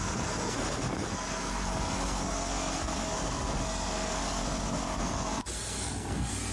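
Twin Mercury outboard motors running at speed as the boat planes over choppy water, with spray and wind buffeting the microphone in a loud, steady rush over a low rumble. The sound breaks off abruptly about five and a half seconds in and resumes at once.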